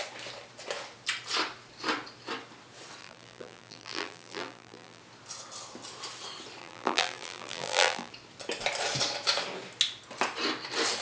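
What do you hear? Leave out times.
Plastic spoon scraping and digging into frozen dessert in a paper cup, in spells of quick scraping with sparser clicks between.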